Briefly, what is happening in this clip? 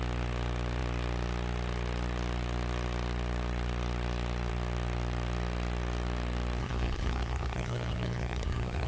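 Steady electrical hum with a buzzy stack of overtones over faint tape hiss, unchanging.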